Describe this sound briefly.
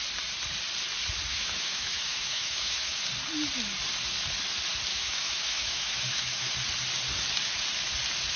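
Ground breakfast sausage and sausage links frying on a hot, oiled 28-inch Blackstone flat-top griddle, a steady sizzle.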